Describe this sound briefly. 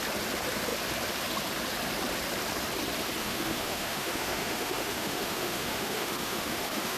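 Mountain stream running over rocks in small cascades: a steady rushing and splashing of water.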